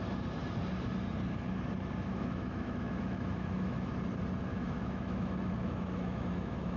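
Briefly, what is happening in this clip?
CrossCountry Class 220/221 Voyager diesel multiple units running on their underfloor diesel engines, with a steady whine throughout and a strong low engine note as the first train moves off.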